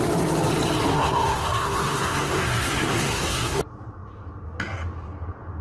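Kitchen faucet running in spray mode into a small plastic cup, filling it with water; the water is shut off suddenly about three and a half seconds in. A single short knock follows about a second later.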